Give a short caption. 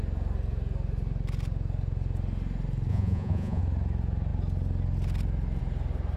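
CV-22 Osprey tiltrotor flying past in a display.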